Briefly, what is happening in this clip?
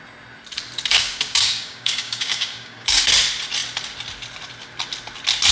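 ABS 3D-print raft and support material snapping and crackling as it is broken away from the printed speaker pod by hand.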